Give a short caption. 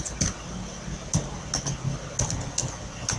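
Keystrokes on a computer keyboard, typed in irregular runs of clicks with short pauses between them, over a faint low hum.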